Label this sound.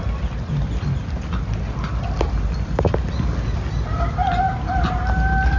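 animal call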